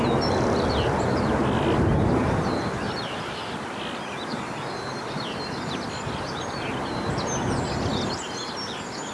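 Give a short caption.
Small songbirds chirping and trilling over a steady low background rumble.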